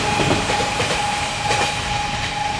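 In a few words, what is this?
train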